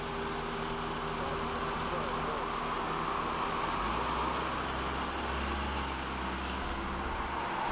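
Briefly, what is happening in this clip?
Cars driving past on a city street.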